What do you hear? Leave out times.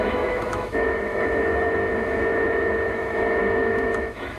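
Audi MMI Basic car radio on the AM medium-wave band, stepping up 9 kHz at a time between weak night-time stations: static and crackly interference that changes with each channel step.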